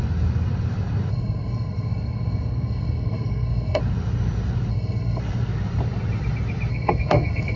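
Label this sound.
door trim panel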